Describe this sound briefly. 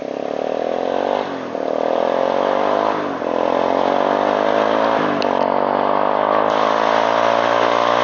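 Bombardier DS 650 Baja quad's single-cylinder four-stroke engine accelerating up the road through several gear changes.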